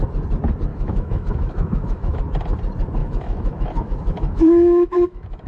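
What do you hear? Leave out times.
A 15-inch-gauge steam train hauled by the locomotive River Mite running along the line: a steady rumble of wheels on rail with frequent clicks.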